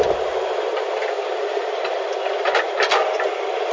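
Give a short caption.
JCB 3DX backhoe loader at work: a steady engine drone.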